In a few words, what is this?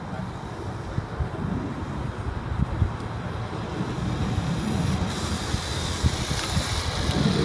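RC car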